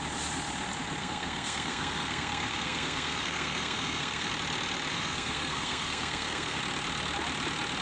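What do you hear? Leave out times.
Tractor-driven paddy thresher running steadily: the tractor engine and the thresher's drum make a constant, even machine noise while bundles of rice straw are fed in.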